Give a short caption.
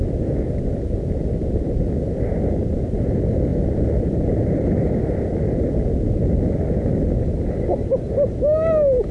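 Wind and trail rumble on a helmet-mounted camera's microphone as a mountain bike is ridden down a forest singletrack.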